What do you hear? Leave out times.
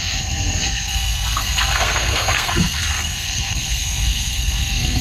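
A night swamp chorus of insects and frogs keeps up a steady, high-pitched trilling. Under it comes the sloshing and splashing of someone wading through shallow swamp water.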